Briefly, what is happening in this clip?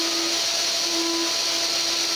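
Mini CNC router's spindle milling a wood relief with a 4 mm radiused carving bit: a steady whine with overtones over a constant hiss of cutting.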